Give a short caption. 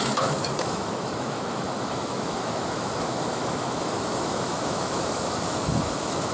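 Steady wind noise on the microphone.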